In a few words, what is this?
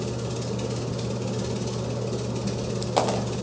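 drone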